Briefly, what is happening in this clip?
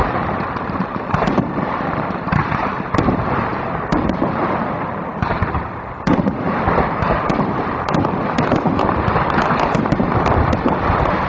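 Aerial fireworks display.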